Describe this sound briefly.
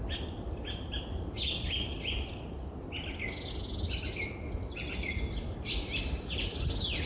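Wild songbirds chirping and calling.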